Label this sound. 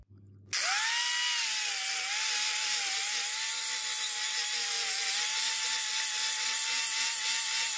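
angle grinder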